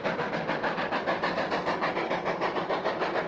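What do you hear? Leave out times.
Steam locomotive working hard up a gradient with a train of coaches, giving fast, sharp exhaust beats as it passes.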